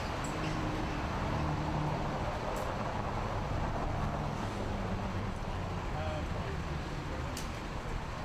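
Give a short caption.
Steady road traffic noise from passing vehicles, with faint indistinct voices underneath.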